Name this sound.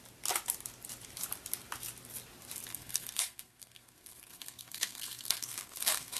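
plastic wrapping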